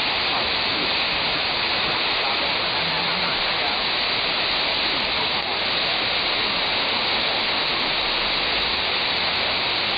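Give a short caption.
Demodulated upper-sideband hiss from an RTL-SDR receiver (NooElec NESDR) tuned near 145.96 MHz on the 2 m band: steady static cut off sharply above the receiver's filter.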